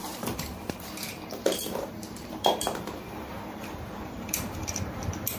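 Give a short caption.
Metal parts of a kerosene Stirling engine fan being handled and fitted onto its cast-metal stand: scattered clinks and knocks.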